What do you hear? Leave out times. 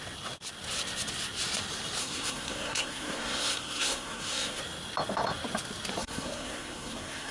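A metalworking lathe runs steadily.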